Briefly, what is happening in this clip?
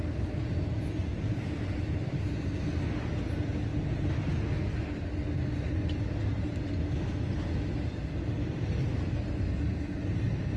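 Intermodal freight cars loaded with highway trailers rolling steadily past, with a continuous low rumble and wheel clatter on the rails.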